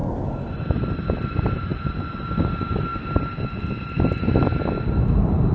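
B-2 Spirit stealth bomber taxiing, its four General Electric F118 turbofan engines making a low rumble under a steady high whine; the whine fades out shortly before the end.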